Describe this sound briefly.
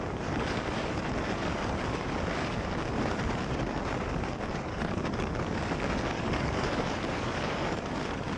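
Sport motorcycle ridden at speed, heavy wind rush over the on-bike microphone drowning the engine.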